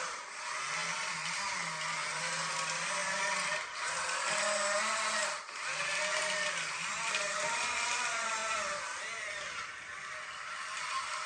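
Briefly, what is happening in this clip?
LXYRC 1/14-scale metal hydraulic tracked skid steer loader running: the whine of its electric track motors and brushless-driven hydraulic pump, the pitch rising and falling as it is driven and worked.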